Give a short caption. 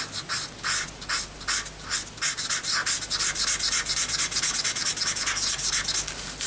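Marker tip rasping on card stock while colouring in a stamped image with short back-and-forth strokes.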